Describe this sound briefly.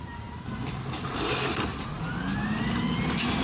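Peterbilt 320 garbage truck with an Amrep body running its hydraulics. The engine and hydraulic pump whine rise and fall in pitch together several times.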